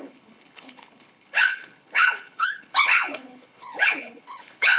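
Poodles yipping and barking in a quick series of short, high-pitched calls, starting about one and a half seconds in.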